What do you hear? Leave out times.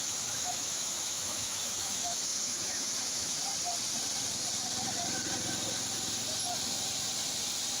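Fast-flowing river water rushing over rapids, a steady, even hiss.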